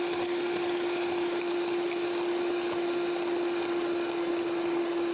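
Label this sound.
hand mixer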